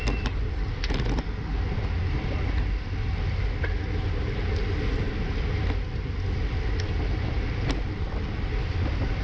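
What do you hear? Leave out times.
Steady wind rush and rumble on a bike-mounted action camera's microphone at about 30 mph, mixed with the hum of road-bike tyres in a tight racing bunch.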